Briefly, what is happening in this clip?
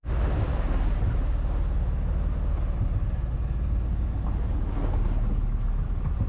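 Fishing boat's engine running under a steady rush of strong wind and waves breaking against the hull in rough seas, with scattered knocks and splashes.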